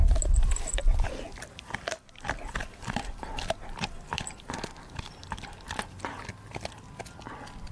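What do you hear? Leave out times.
A Doberman gnawing a raw frozen pig's foot: chewing with many sharp cracks and crunches of teeth on bone and frozen meat.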